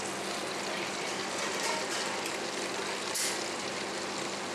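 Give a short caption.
Water running from a beverage dispenser's tap into a plastic water bottle, filling it steadily.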